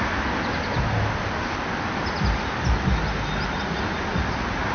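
Steady rush of a creek running high after a week of rain, with a few faint high chirps and some low bumps a little after two seconds in.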